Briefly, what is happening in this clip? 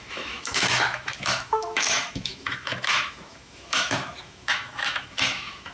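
Irregular sharp clicks and taps from a phone and charger being handled at a desk.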